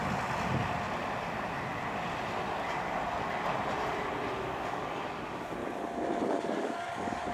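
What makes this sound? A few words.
forage harvester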